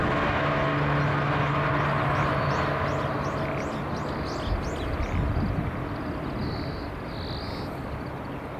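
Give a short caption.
JNR 115 series two-car electric train running away into the distance.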